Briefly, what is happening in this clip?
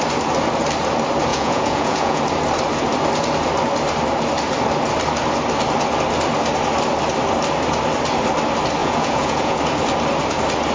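Steam-driven textile mill machinery running: a loud, steady, dense clatter of rapid clicks that keeps an even pace throughout.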